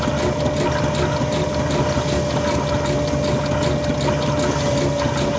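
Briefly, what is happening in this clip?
A 1951 Ransomes threshing drum running under belt drive from a Burrell steam traction engine while being fed sheaves. It gives a steady, even hum with a fast, regular clatter of machinery beneath it.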